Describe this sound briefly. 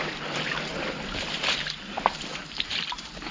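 Footsteps through overgrown undergrowth, with irregular snaps and rustles of twigs, brambles and leaves underfoot and brushing past.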